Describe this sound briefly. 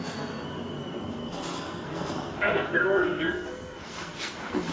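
Indistinct voices echoing in a large hall, mixed with the sounds of a KONE glass elevator ride.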